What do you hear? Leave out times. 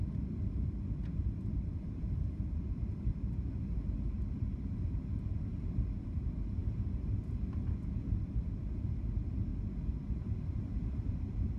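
Cabin noise of a Boeing 737-800 on approach: a steady low rumble of its CFM56 engines and airflow, heard from a window seat over the wing.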